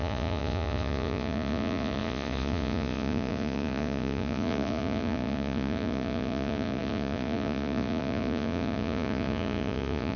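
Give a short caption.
Excavator's diesel engine running steadily, heard from inside the cab: a constant low hum with a whining tone over it that dips in pitch briefly a couple of times as the arm and bucket work.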